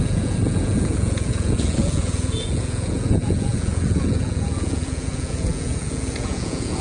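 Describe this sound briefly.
Motorcycle engine running steadily under way, a low rumble mixed with road noise.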